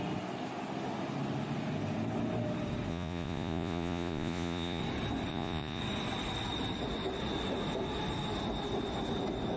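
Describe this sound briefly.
Elevated metro train running past close by on its viaduct: a steady rumble of wheels on rail.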